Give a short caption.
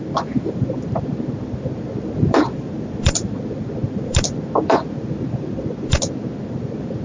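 Computer mouse clicking.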